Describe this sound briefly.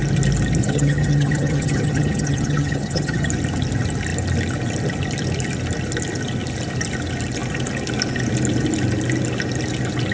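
Aquarium filter and air bubbles: a steady bubbling and trickling of water with fine crackling pops, over a low steady hum from the pump.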